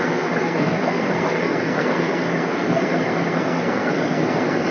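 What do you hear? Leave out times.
Steady bubbling, rushing water noise from the air line aerating a bucket of water.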